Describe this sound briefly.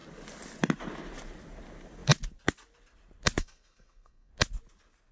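A volley of about seven shotgun shots, some in quick pairs, fired at ducks passing overhead.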